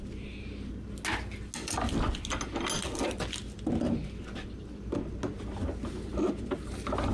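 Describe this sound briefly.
Irregular metal clinks, taps and scraping of hand tools, a screwdriver and pliers, prying and pulling copper windings out of an electric motor stator clamped in a bench vise. The knocks come in uneven clusters.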